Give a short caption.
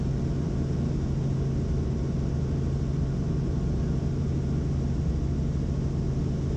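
Helicopter in flight heard from inside the cabin: steady engine and rotor drone with a strong low hum, unchanging throughout.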